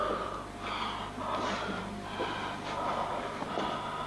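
A man gasping and panting for breath in quick, repeated breaths, as during a fit of pain or breathlessness.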